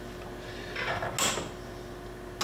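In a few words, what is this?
switch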